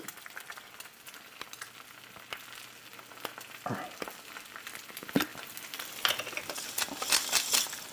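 Eggs frying in hot bacon grease in a pan, crackling and spitting, with a couple of knocks about halfway through. The sizzle grows much louder over the last few seconds.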